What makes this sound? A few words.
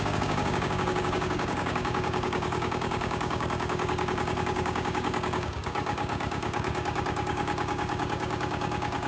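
diesel engine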